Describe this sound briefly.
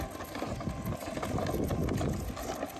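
Kick scooter's small wheels rolling over stone paving.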